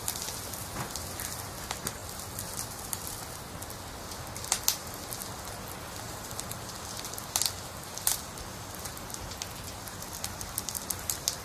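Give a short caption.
Soft steady hiss with scattered sharp crackles and clicks.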